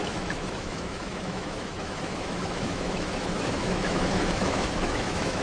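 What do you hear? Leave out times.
Torrential rain pouring down, a dense, steady hiss of a heavy downpour that swells and eases in slow waves.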